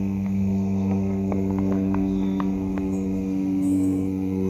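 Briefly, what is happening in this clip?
A steady low hum made of several held tones.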